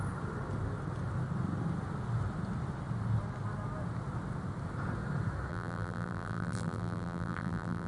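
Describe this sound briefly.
Busy city road traffic running steadily, with vehicle horns honking.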